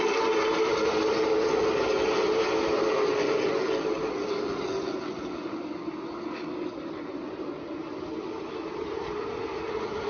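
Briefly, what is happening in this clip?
Late model stock cars' V8 engines running at speed around the oval.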